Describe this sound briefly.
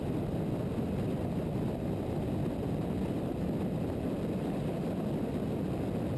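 Car on a race track at speed, heard from an onboard camera: a steady loud rush of wind and road noise, with the engine note faintly rising in pitch several times as the car accelerates.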